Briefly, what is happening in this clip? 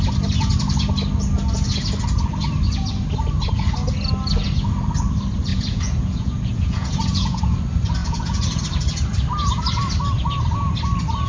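Birds chirping and calling outdoors, with repeated quick runs of evenly spaced notes and scattered higher chirps, over a steady low rumble.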